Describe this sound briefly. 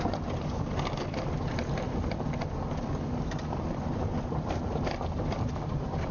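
Dacia Logan's engine running steadily under load as the stock front-wheel-drive car climbs a steep, loose gravel track, heard from inside the cabin. Stones crackle and tick under the tyres.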